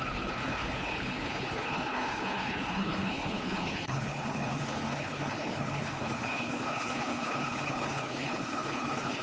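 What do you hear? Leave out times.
Diesel engine of a 1.2 m³ self-loading concrete mixer truck running and revving up and down as the machine works, with a whine that rises and falls with the revs and holds level for long stretches.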